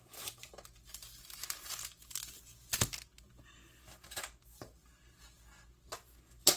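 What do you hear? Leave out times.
Plastic wrapping on trading card packaging being crinkled and torn as it is opened, with scattered sharp clicks and taps.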